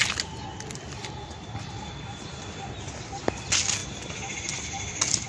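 Footsteps through a garden, a few soft rustling steps spaced a second or more apart over a faint steady outdoor background.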